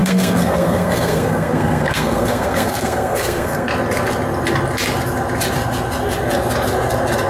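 Grated cheese being shaken out of a plastic packet over a casserole: faint rustling and crinkling of the packet, with a few sharp clicks scattered through it.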